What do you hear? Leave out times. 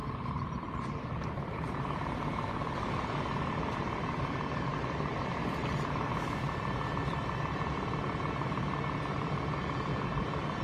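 Heavy diesel vehicle engines running steadily, a constant low rumble with a steady mid-pitched whine over it.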